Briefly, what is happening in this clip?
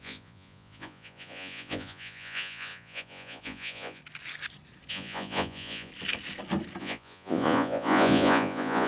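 Rusted steel cutting deck of an old Wheel Horse ride-on mower being unhooked and pulled out from underneath.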